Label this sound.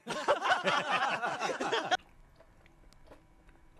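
chewing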